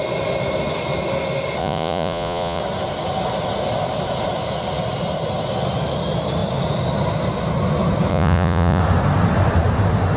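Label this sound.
jet engine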